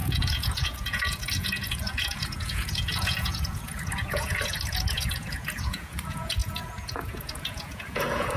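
Oil crackling and popping in a pan of frying fish, dense at first and thinning out as the fish are lifted onto a plate.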